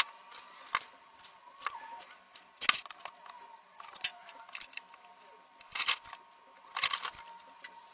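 Scattered light clicks, taps and rustles of handling: a thin metal marking strip being unwrapped and a small steel propane bottle being turned over on a metal workbench, at irregular intervals.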